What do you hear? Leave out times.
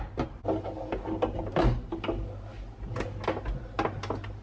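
Metal clicks and knocks of a portafilter being tamped and locked into a De'Longhi espresso machine.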